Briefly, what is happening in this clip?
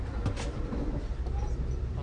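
Passenger train running: a steady low rumble inside the car with scattered sharp clicks and knocks.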